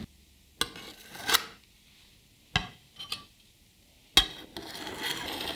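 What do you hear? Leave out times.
Cream topping being piped onto a cheesecake from a plastic piping bag.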